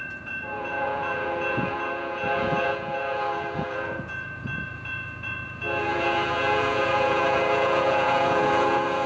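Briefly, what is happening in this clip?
A BNSF freight locomotive's air horn blows the long-long-short-long grade-crossing signal as the train approaches.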